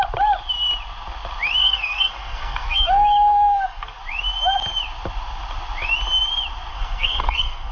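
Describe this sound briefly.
Steady rush of a waterfall.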